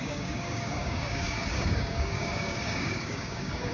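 Steady outdoor background noise with irregular low rumbling, typical of wind buffeting the microphone.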